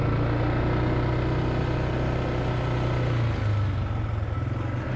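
ATV engine running steadily as the four-wheeler rides along, its note dipping briefly about three and a half seconds in.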